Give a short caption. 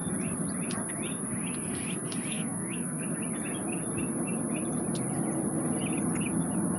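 Birds chirping over a steady outdoor background hum.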